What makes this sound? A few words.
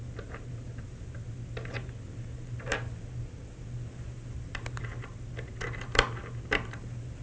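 suppressor baffles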